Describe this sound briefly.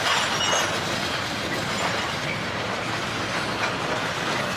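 Open gravel hopper cars of a long freight train rolling past: a steady rumble of steel wheels on rail, broken by occasional sharp clacks as wheels cross rail joints.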